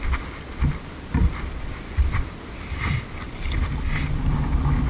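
Footsteps through dry leaf litter and twigs on a woodland floor, with irregular low thumps and faint crackles picked up by the helmet camera's microphone.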